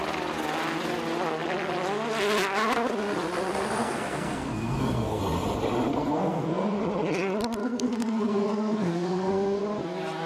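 Rally cars with 1.6-litre turbocharged four-cylinder engines at full throttle on gravel stages, across several passes. The engine pitch climbs and drops sharply through quick gear changes and lifts, with a few sharp cracks.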